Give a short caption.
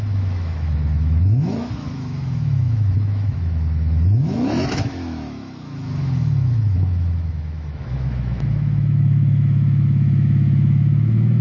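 Lexus RC F's 5.0-litre 2UR-GSE V8 being revved from idle through aftermarket exhausts.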